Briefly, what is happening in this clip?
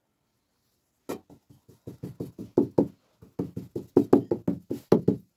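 Fingertips rapidly patting a filled dough pastry flat on a floured metal tray.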